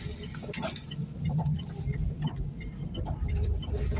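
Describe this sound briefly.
Car cabin noise while driving on a wet road in rain: a low engine and tyre rumble with a hiss of water from the tyres. Over it runs a steady, quick ticking, with a few sharper clicks.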